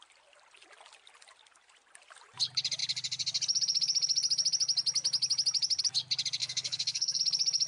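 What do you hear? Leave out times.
Songbird calls of the rapid 'tembakan' (shot) type.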